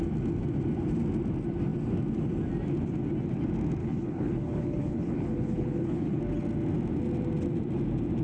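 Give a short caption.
Steady cabin noise of a jet airliner in cruise: a low, even rush of engine and airflow heard from inside the cabin, unchanging throughout.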